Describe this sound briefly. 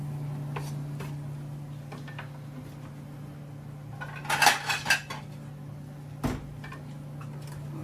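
Kitchen utensils clinking and knocking against dishes and pans.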